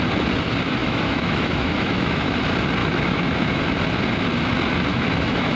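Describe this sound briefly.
Daelim Daystar 125cc motorcycle cruising steadily at road speed: a steady engine drone mixed with loud wind rush and road noise on the camera microphone.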